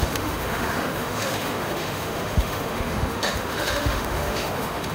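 Steady pouring and trickling of water from a small bubbling spout in a shallow wading pool, with a faint knock about halfway through.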